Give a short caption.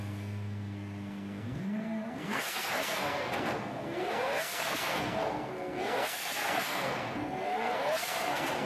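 Lamborghini Aventador LP700-4's V12 through an Fi Exhaust valvetronic catback with quad tips.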